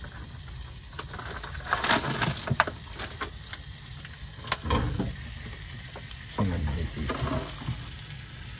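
Pieces of Mifu tipped from a plastic tray into a hot pan of melted butter, sizzling as they land, with a few sharp knocks of tray and pieces.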